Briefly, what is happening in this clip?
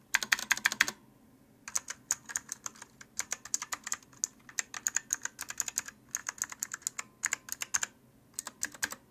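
Keys of a Razer Huntsman keyboard with clicky opto-mechanical switches being typed on: sharp clicks in irregular quick bursts and single strokes.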